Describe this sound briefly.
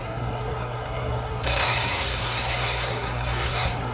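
Small wood lathe running steadily.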